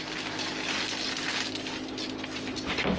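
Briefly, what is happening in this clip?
Glued foam boat decking being peeled up from the deck while acetone is sprayed to release the adhesive: a continuous fine crackling as the glue lets go.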